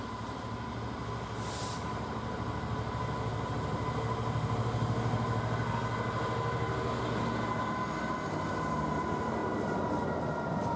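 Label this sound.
train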